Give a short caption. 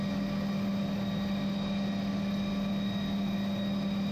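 MD 520N helicopter's Allison 250 turboshaft engine and rotor system running steadily at hover, heard inside the cabin: a strong, even low hum with fainter steady high whining tones above it.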